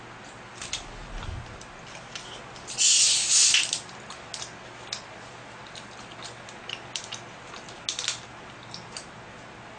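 Plastic Coca-Cola bottle cap twisted open about two and a half seconds in, letting out a hiss of carbonation for about a second, followed by a few faint scattered clicks.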